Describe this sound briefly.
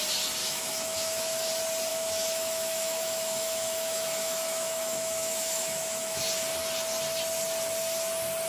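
Vacuum cleaner switched on.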